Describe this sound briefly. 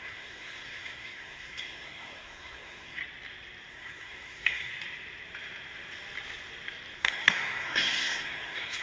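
Hockey skate blades and goalie pads scraping and hissing on ice, broken by sharp clacks of puck and sticks.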